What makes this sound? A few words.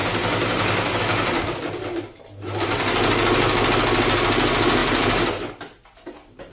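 sewing machine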